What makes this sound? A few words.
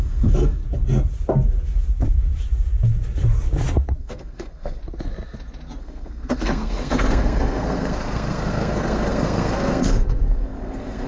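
tractor engine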